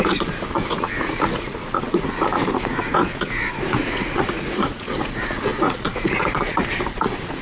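Wooden buffalo-drawn cart rolling over a rutted dirt track, its wheels and frame creaking and knocking irregularly.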